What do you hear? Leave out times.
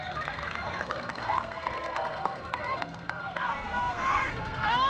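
Many voices yelling and cheering at once, high-pitched excited shouts from spectators and players at a youth football game.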